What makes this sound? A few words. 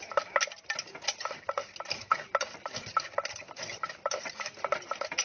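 mortar and pestle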